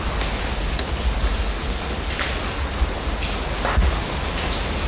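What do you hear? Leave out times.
Footsteps and debris crunching and knocking at irregular times over a low rumble.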